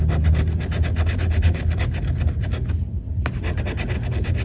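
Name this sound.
scratch-off ticket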